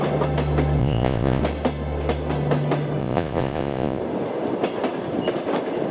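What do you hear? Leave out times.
Passenger train running on rails, heard from inside the carriage: a steady rumble with irregular clicks of the wheels over rail joints.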